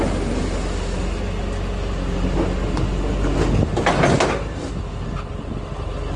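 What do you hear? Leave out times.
Wheel loader's diesel engine revving up and easing off over and over as its forks work a van body, with several bangs and crunches of sheet metal.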